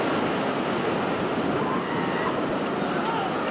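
Steady rushing roar from the collapse of the World Trade Center's north tower, with faint shouts of people in the street.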